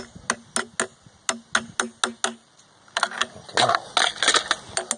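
A run of sharp, light clicking taps, about three a second, with a short pause midway through.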